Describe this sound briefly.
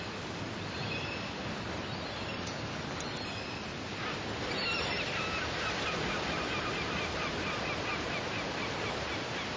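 Ocean surf breaking and washing up a sandy beach.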